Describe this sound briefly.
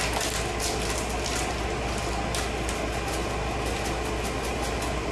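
Steady low hum of room noise, with a few faint clicks and crinkles as a small plastic candy packet is handled.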